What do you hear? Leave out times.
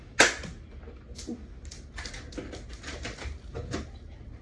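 Spring-cocked BB guns being worked and fired: many small clicks and rattles.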